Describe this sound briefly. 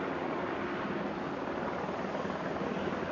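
News helicopter flying low overhead, its rotor and engine making a loud, steady noise.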